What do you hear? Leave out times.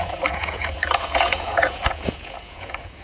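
Handling noise from a camera mounted on a shotgun as the gun is moved low through tall dry grass.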